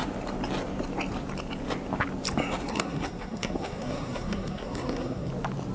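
A man chewing a mouthful of jackfruit dipped in sweet rujak sauce, heard close up: faint, irregular soft mouth clicks and smacks.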